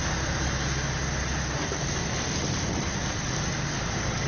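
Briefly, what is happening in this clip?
Boat's engine running steadily under a constant rush of wind and water noise.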